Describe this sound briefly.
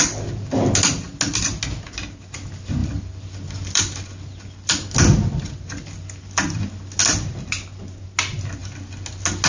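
Amazon parrot chewing at twigs with its beak: a run of irregular sharp clicks and snaps.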